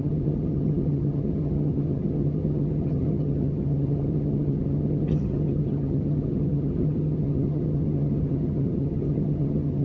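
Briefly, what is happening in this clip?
Airliner cabin noise during the climb after takeoff: jet engines and rushing airflow heard from a window seat as a steady, deep rumble.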